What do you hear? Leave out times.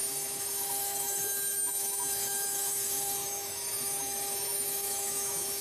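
STYLECNC STM1325-R1 CNC router spindle running at a steady high whine while its bit cuts circular grooves into EVA foam.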